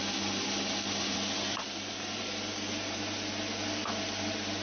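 Chicken pieces frying with onion and spices in a pan with very little oil, a steady sizzling hiss that eases slightly after a couple of seconds. Two short sharp clicks cut through it, one about two seconds in and one near the end.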